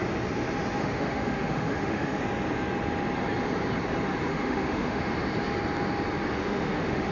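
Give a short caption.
Steady rushing noise of jet airliners.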